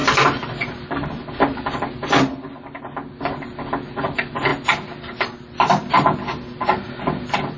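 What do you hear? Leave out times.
Screwdriver and hands working on parts inside a desktop computer's metal case: scattered, irregular clicks, taps and scrapes of metal and plastic.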